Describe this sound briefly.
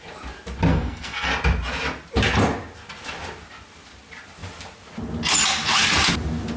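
Wooden knocks and scrapes as plywood shelf boards are lifted and pulled out of a small closet.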